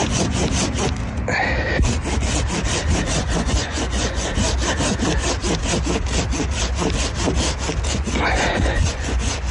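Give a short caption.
A folding hand saw cutting through a dead, snow-covered log in quick, steady back-and-forth strokes. A few sharper knocks stand out now and then.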